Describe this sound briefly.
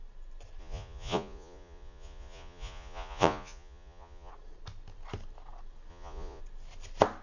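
Chef's knife slicing and dicing an onion on a thin plastic cutting mat.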